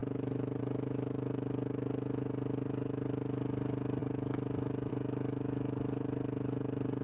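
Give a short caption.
Husqvarna 701 Supermoto's single-cylinder engine, with an aftermarket Wings exhaust, running at a steady pitch as the bike cruises at an even speed.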